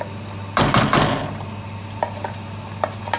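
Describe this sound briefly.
Wooden spoon knocking and scraping against a ceramic plate and pot while garlic paste is scraped off it: a few sharp single taps.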